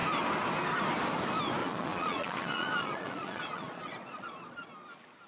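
Short bird calls, scattered chirps and honks, over a steady hiss; the whole sound fades out to silence near the end.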